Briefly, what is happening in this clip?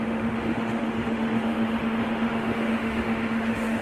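Steady mechanical hum with one constant low tone and a soft even hiss, unchanging throughout.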